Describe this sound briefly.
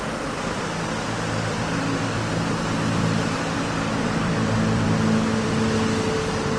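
Rough surf breaking and washing on a beach.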